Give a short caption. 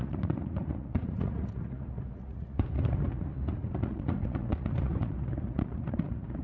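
Aerial fireworks display: shells bursting in a steady barrage, a dense run of sharp bangs and crackles over a continuous low rumble.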